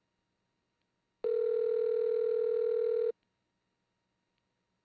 Sound effects > Objects / House appliances
Phone Ringing
Ringing tone on a telephone